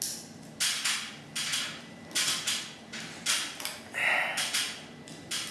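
Handling noises at a ceiling electrical box: about eight short scrapes and clicks as wires are worked and fastened into lever-type wire connectors.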